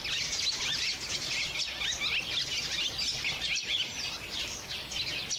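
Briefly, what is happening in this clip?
Birds chirping in a continuous chatter of short, high notes.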